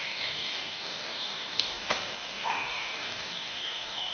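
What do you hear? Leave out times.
Tropical forest ambience.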